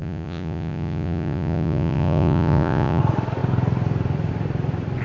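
Low engine hum of a passing motor vehicle, swelling to a peak about two and a half seconds in and then easing off.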